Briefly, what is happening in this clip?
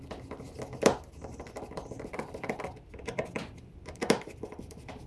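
Hands fitting a light socket back into place: scattered clicks, scrapes and knocks of small hardware being handled.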